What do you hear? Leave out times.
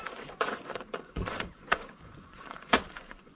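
Plastic sheeting crinkling and rustling as it is handled and pressed down on a cinder block wall, with irregular small taps and knocks.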